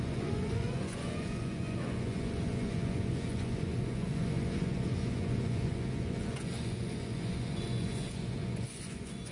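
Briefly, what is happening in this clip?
Automatic pallet strapping line running: a powered roller conveyor and a Newell strapping machine with a Signode head make a steady low machine drone.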